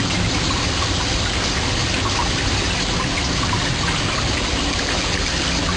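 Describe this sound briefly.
Mountain stream running: a steady rush and trickle of flowing water.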